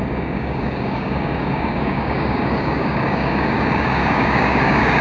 Soundscapes > Urban
voice 14 14-11-2025 car
Car, CarInTampere, vehicle